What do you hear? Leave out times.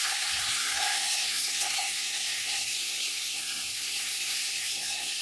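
Chicken pieces and chopped vegetables sizzling in hot oil and sauce in a metal cooking pot: a steady, even frying hiss.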